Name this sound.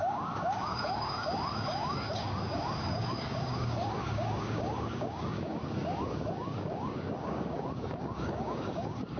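siren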